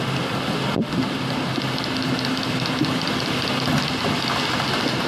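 HO-scale model freight train running past on the layout, its wheels giving a rapid run of light clicks over the track. A single sharp knock sounds about half a second in.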